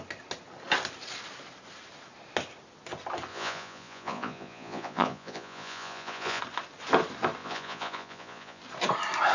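Small clicks and scrapes of pliers gripping and turning the freewheel body's lock nut hand-tight, with a paper towel held on the part. Near the end, a louder stretch of the paper towel rubbing over the part.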